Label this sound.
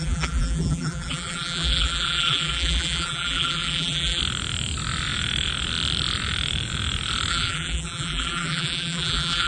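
frogs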